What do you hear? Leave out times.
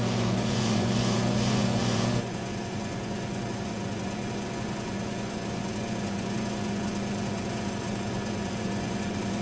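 Refrigerated drink vending machines humming: a steady low electrical hum with a faint whir of cooling machinery.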